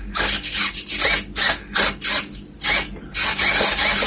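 RC steering servo of a 1/14 Tamiya King Hauler truck whirring in short rasping bursts, two or three a second, some with a brief rising whine, as the steering is worked back and forth from the transmitter.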